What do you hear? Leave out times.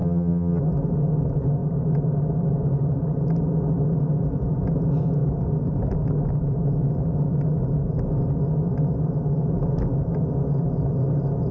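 Steady low rumble of wind and road noise picked up by a camera on a moving bicycle, with a few faint clicks scattered through it.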